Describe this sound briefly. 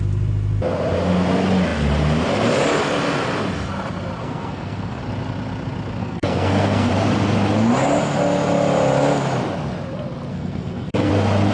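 Off-road Jeep Wrangler's engine revving hard in repeated bursts, each rising in pitch, as it pushes through deep mud under load.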